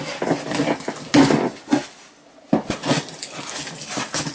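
A cardboard parcel being handled and opened: irregular rustling and crinkling of packaging with several sharp knocks, the strongest about one and a half seconds in, and a short quiet pause about halfway.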